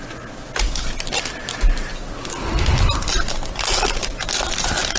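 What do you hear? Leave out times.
Foil wrapper of a Panini Select baseball card pack being torn open and crinkled by gloved hands.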